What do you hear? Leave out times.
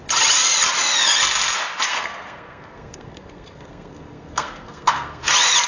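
Cordless drill driving screws into the steel top rail of a stud-and-track frame: two runs of the motor whining under load.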